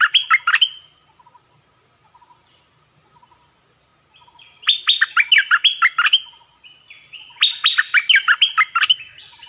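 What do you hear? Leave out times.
Nok dok taeng songbirds in a decoy trap cage singing.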